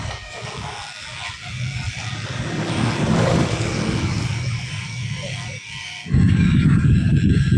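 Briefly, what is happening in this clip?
Electric hair trimmer buzzing as it trims hair around the ear.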